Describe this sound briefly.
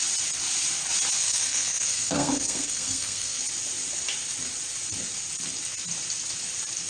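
Octopus tentacle pieces sizzling steadily as they fry in oil in a pan.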